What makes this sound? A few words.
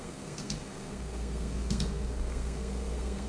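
clicks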